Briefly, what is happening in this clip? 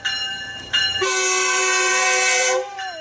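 Tri-Rail diesel locomotive departing.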